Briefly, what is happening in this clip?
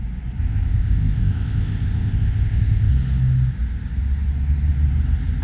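Street traffic: several cars drive past one after another, their tyre and engine noise swelling and fading, over a constant heavy low rumble.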